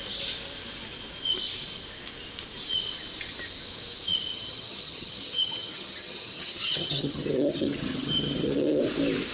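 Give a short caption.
Tropical rainforest insects.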